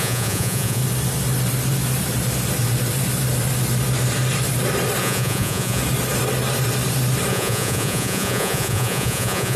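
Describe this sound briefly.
Oxy-fuel gas torch flame hissing steadily as it heats a steel pipe joint, with a steady low hum underneath.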